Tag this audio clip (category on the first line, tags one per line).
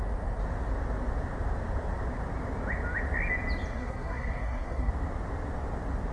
Soundscapes > Nature
alice-holt-forest
nature
field-recording
meadow
phenological-recording
raspberry-pi
soundscape
natural-soundscape